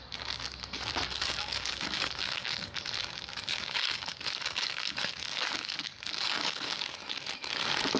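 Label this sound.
plastic bag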